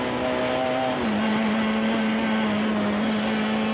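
Lada 21074 rally car's four-cylinder engine heard from inside the cabin, running at a steady high pitch that dips slightly about a second in, under a constant rush of road noise.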